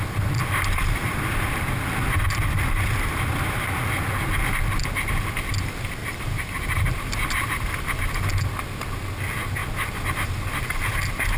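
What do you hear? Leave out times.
Mountain bike riding fast down a dirt forest trail: tyre noise on dirt and gravel with many irregular rattles and knocks from the bike over roots and rocks, and wind rumbling on the microphone.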